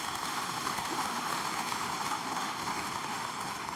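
Audience applauding: a steady, even wash of clapping.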